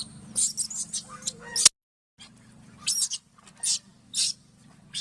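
Baby macaque crying in short, high-pitched squeals, one after another: distress at being bathed. A single sharp click about one and a half seconds in.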